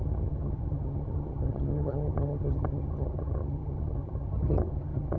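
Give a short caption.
Car cabin: the car sits stopped with a low steady engine hum.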